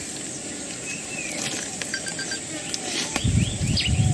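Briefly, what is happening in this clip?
Outdoor scrub ambience: scattered short bird chirps over a steady high insect hum.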